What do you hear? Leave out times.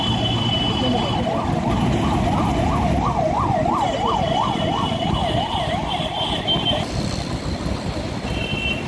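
Steady roadside traffic noise, with vehicles passing, and faint voices at the stall.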